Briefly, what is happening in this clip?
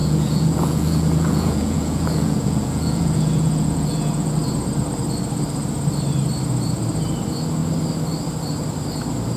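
Outdoor ambience of late-summer insects: a steady high trill and a regular pulsing chirp of crickets.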